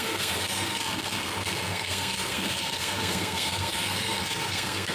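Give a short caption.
Bitter gourd and potato slices sizzling in oil on a flat iron tawa while a metal spatula stirs them, scraping and tapping the pan now and then.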